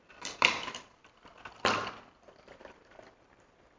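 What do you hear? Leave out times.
Ice cubes dropped into glass tumblers: four sharp clunks, the first two loudest.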